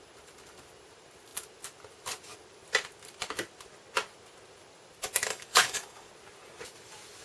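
Sharp, irregular taps and clicks of a sponge ink applicator dabbing archival ink through a plastic stencil onto a journal page, starting about a second in. There are about a dozen, the loudest near the end.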